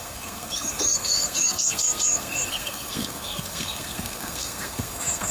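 A songbird singing: a quick run of about six sharp, high notes, each sliding down, about a second in, then a few lower notes, and a thin high whistle near the end, over faint open-air background noise.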